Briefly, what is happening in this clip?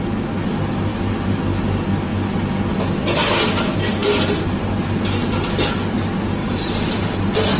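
Water at a rolling boil bubbling in a wide pan with fried eggs, over a steady low hum.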